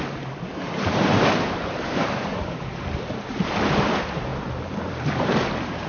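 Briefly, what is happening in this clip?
Small waves breaking and washing up close by in the shallows.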